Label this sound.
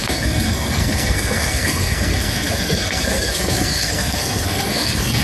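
insect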